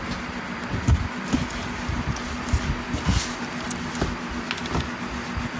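Clothes and plastic wrapping from an opened package being handled and rummaged through: soft rustling with scattered light knocks, the loudest about half a second in, over a faint steady hum.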